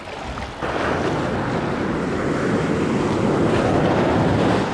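Ocean surf: a wave breaking and washing up the sand, swelling about a second in and easing off near the end.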